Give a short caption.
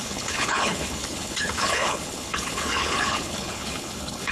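A metal spatula stirs and scrapes boiled eggs through thick, sizzling masala in a large metal pan, in repeated short strokes.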